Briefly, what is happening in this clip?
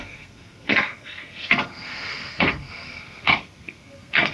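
Fists punching and kneading a stiff yufka dough in a plastic tub.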